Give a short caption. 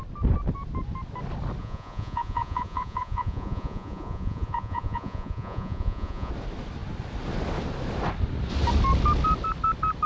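Paragliding variometer beeping in runs of short tones whose pitch rises and falls in arcs, the sound it makes when the glider is climbing in lift. Underneath is a constant rumble of wind buffeting the microphone.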